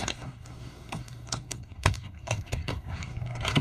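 Fingernails picking and poking at a paper sticker sheet to free a sticker that was not cut cleanly: faint, irregular small clicks and light paper taps.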